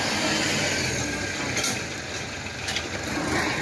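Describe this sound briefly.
Farm machine engines running steadily.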